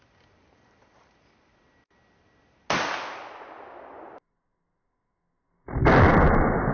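Two shots from a cut-down 12-gauge shotgun with an 18½-inch barrel firing 1 oz slugs, about three seconds apart. Each blast is followed by a trailing echo; the first echo cuts off abruptly, and the second shot is the louder.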